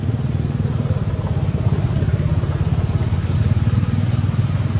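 A steady low rumble, like a running engine.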